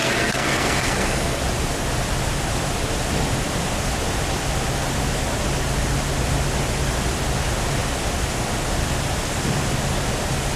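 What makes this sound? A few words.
background noise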